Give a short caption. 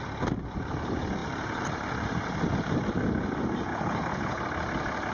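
2007 Dodge Ram 2500's 6.7-litre Cummins inline-six turbo diesel idling steadily, heard from outside the truck.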